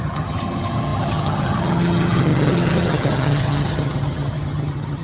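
A motor vehicle driving past on the road, its engine and tyre noise swelling to a peak about two seconds in, then fading away.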